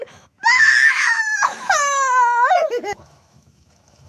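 A young child crying out loudly in a high-pitched wail for about two seconds. It starts rough and screechy, then becomes a clear cry that slides down in pitch and rises again at the end.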